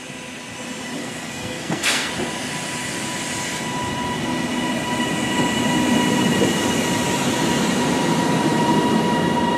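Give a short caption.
TransPennine Express Class 397 electric multiple unit moving slowly along the platform, its running growing louder, with a steady high whine.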